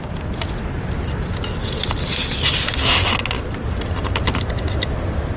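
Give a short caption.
Scattered light taps and clicks.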